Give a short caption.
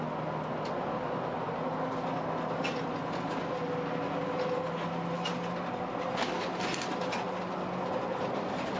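Škoda 15TrM trolleybus running, heard from the cab: a steady low electric hum that shifts in pitch as it drives, over tyre and road noise, with scattered clicks and rattles.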